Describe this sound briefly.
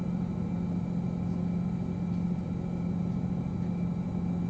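KiHa 40 series diesel railcar idling while standing at a platform: a steady, even engine hum.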